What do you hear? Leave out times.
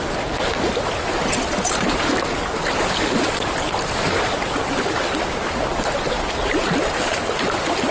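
Small waves lapping at a lakeshore under a steady outdoor hush, with scattered small clicks and rustles of a backpack being handled.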